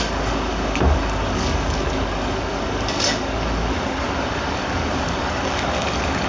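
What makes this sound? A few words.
pot lid, pouring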